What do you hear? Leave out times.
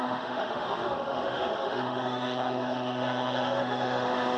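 Helicopter taking off and flying close by.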